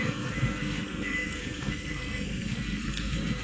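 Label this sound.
reversing beeper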